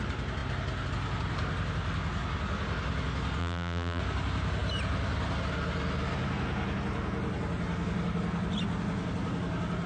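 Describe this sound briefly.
A low, steady engine drone that runs unchanged throughout, with a few brief high chirps over it.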